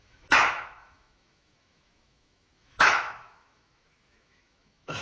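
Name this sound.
smack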